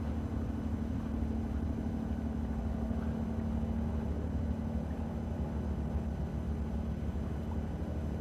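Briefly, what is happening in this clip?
A boat's engine running steadily, heard from on board as a low hum with a few held tones.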